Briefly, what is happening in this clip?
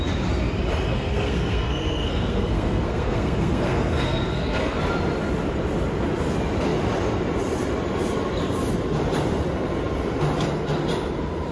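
A New York City Subway A train pulling into the station: a loud rumble of wheels on rails with sharp clicks over the track.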